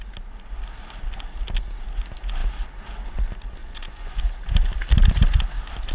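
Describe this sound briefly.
Mountain bike descending a rough dirt singletrack at speed: tyres on dirt, steady wind rumble on the microphone, and frequent clicks and rattles from the bike over the bumps.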